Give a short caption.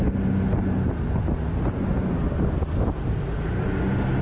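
Small aluminium fishing boat under way with its outboard motor running at a steady pitch, mixed with wind buffeting the microphone.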